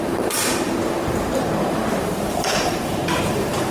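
Two sharp knocks about two seconds apart, with a few fainter ticks, over steady room noise: a handheld microphone being handled and set down.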